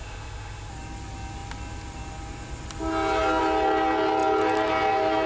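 Norfolk Southern freight locomotive's air horn sounding a chord: after a quieter lull with a low rumble underneath, a long blast starts about two and a half seconds in and holds for over two seconds.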